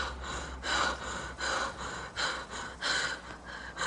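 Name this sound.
breathing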